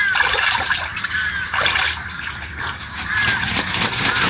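Domestic geese splashing and sloshing the water as they bathe in a small concrete pool, with a few faint short chirps over it.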